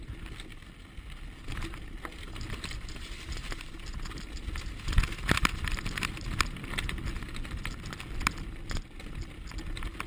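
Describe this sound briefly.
Mountain bike rolling down a dirt trail.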